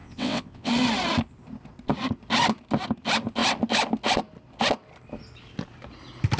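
Milwaukee cordless driver driving the screws of a hose hydrant's face plate into the house wall. The motor spins up and down about a second in, then runs in a string of short pulses as the screw is snugged down.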